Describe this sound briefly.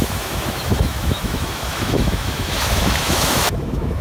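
Small ocean waves breaking and washing up a sandy beach.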